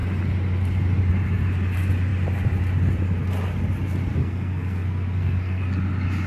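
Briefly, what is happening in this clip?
International 756 tractor's engine running steadily in the distance, working while it cuts oats.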